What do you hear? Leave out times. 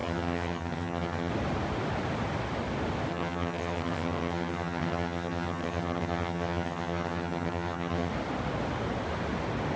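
Steady rush of churning white water in a cruise ship's wake.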